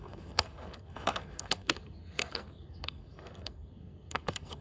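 Small plastic toy construction vehicles and their clear plastic blister packaging being handled: about a dozen light, sharp clicks and taps at irregular intervals, a quick cluster near the end, over a faint low background rumble.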